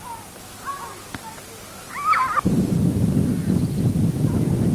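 Distant high-pitched shouts and squeals of children at play, with one louder rising shout about two seconds in. Then a loud, steady low rumble of wind buffeting the camcorder microphone starts suddenly and covers the rest.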